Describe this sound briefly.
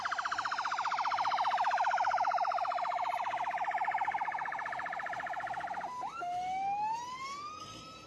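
Tractor engines running amid a crowd's noise. After a sudden cut comes a vehicle siren: a held tone that slides slowly down in pitch.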